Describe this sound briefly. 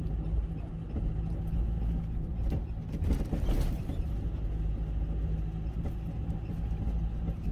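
Truck engine and road noise heard from inside the cab while driving: a steady low drone, with a few short sharp noises over it.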